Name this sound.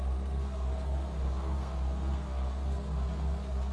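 soundtrack drone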